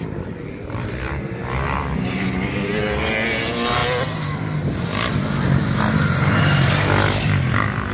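Motocross bikes racing on a dirt track, their engines revving with the pitch rising and falling, getting louder about five and a half seconds in as the riders come closer.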